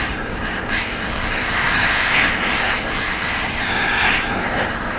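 Several 3.5 cc glow-plug engines of 1/8-scale radio-controlled racing cars buzzing and revving together, the pitch wavering up and down, busiest in the middle.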